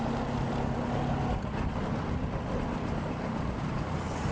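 A vehicle engine running steadily, with a low rumble of road and traffic noise.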